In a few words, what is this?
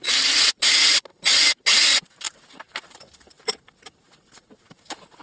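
drill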